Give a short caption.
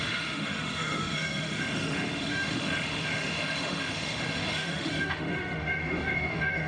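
Diesel locomotives of a grain train rolling slowly past, with a steady high-pitched wheel squeal over the engines' rumble and the clatter of wheels on rail.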